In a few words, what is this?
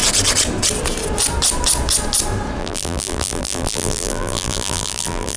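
nail file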